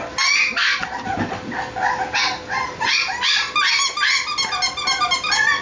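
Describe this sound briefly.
A litter of Olde English Bulldogge puppies yipping and barking over and over in quick, high-pitched calls while they play.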